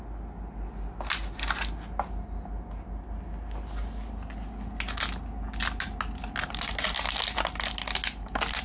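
Hands handling clear plastic packaging and small plastic erasers: scattered clicks and crackles, densest from about six and a half to eight and a half seconds in.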